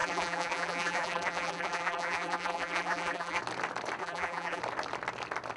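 Crowd of soldiers applauding: dense, steady clapping that thins out and fades near the end.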